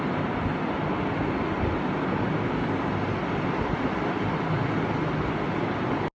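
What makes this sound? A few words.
background noise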